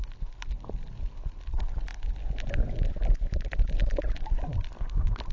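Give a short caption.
Underwater sound picked up by a submerged action camera while swimming: a heavy, muffled rumble of moving water with many sharp clicks.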